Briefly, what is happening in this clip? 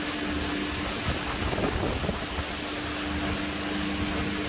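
The 150 hp outboard motor of a Sea Hunt 210 Ultra center-console boat running under way at speed, with wind buffeting the microphone and water rushing past the hull.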